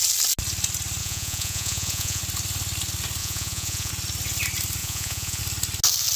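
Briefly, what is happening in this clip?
Sliced onions sizzling in hot oil in a metal kadai, turned now and then with a steel ladle, over a steady low hum.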